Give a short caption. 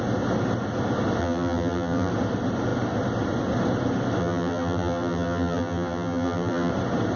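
Chevrolet Cavalier idling, heard from inside the cabin: a steady low engine hum under an even rush of air noise.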